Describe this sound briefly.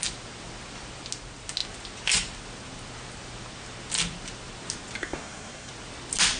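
Uncapping fork's metal tines pricking into a honeycomb and lifting off the wax cappings.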